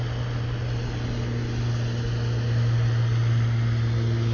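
A steady low mechanical hum, unchanging, with a faint even hiss beneath it.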